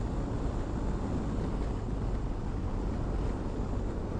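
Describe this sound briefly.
BMW R1250 GS Adventure's boxer-twin engine running under way.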